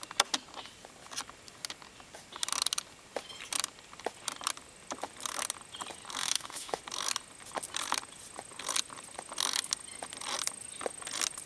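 7/16-inch ratcheting socket wrench clicking in irregular runs with short pauses as a bolt is tightened.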